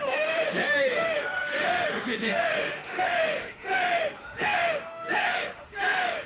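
A crowd of audience members shouting a chant together in a steady rhythm, many voices rising and falling at once.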